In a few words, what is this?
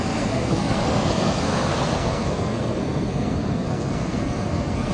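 ocean waves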